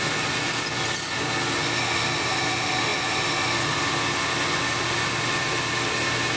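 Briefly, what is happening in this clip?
Metal lathe running with a long twist drill in the tailstock peck-drilling a deep hole through a chrome-plated steel shaft: a steady machine hum with several steady whining tones.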